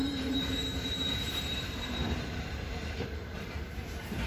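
Passenger train coach rolling slowly out of a station, heard from inside: a low rumble from the wheels on the rails, with a high wheel squeal near the start that fades away within the first couple of seconds.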